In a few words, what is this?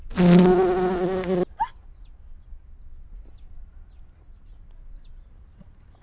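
insect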